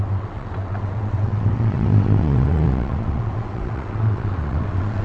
Berlin: Vermessungspunkt Friedelstraße / Maybachufer - Klangvermessung Kreuzkölln ::: 27.11.2010 ::: 13:43
Berlin, Germany, 27 November 2010